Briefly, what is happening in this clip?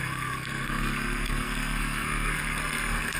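KTM enduro motorcycle engine under way, its pitch climbing and dropping again and again with throttle and gear changes, with a steady rush of wind noise and a few sharp clicks.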